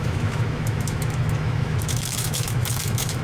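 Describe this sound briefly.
Clear plastic wrap around a stack of trading cards crinkling and crackling in irregular bursts as the pack is handled, over a steady low hum.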